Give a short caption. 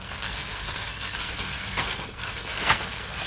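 Thin plastic bags crinkling and rustling as they are handled and pulled open.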